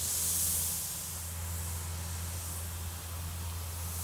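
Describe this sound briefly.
Pop-up rotor sprinkler head spraying a hissing mix of compressed air and water mist as the irrigation line is blown out for winter.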